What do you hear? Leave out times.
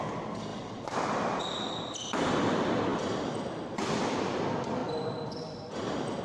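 Badminton rally.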